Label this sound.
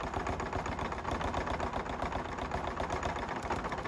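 power hammer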